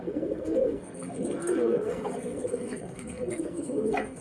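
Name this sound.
pigeon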